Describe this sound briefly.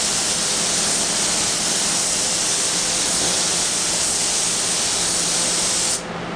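Gravity-feed compressed-air spray gun spraying a first coat of white paint.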